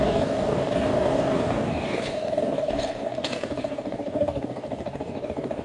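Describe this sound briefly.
Car engines revving and tyres squealing as cars race and drift, over several short clips in a row.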